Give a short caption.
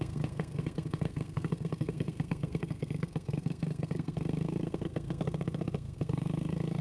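Modified 200 cc motorcycle engine on a Koso PWK 32 carburettor, ridden at low revs with a chopping beat of separate firing pulses, set up to sound like a helicopter.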